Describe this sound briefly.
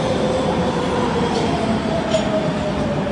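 MARTA rapid-transit train pulling into a station and slowing.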